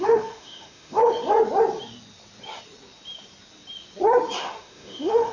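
A dog barking in short bursts: a single bark, then a quick run of three, then two more barks near the end.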